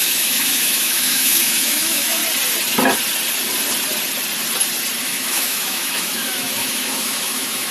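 Marinated chicken sizzling as it fries in a kadai on a gas stove: a steady frying hiss that slowly eases, with one sharp knock about three seconds in.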